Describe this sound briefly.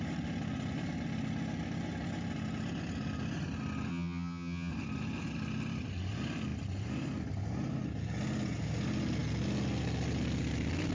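Supercharged V8 engine of a Chevy II Nova drag car idling with a choppy, uneven lope.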